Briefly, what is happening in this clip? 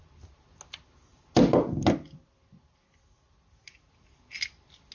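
A zinc-alloy combination cam lock being taken apart by hand on a wooden tabletop while its steel cam is removed: faint small metal clicks and scrapes.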